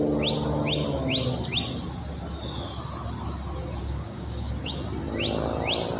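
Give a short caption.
Songbirds chirping.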